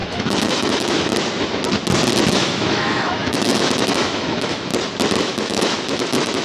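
Fireworks display going off in a rapid barrage: dozens of sharp bangs in dense clusters, some close together like a volley, following one another throughout.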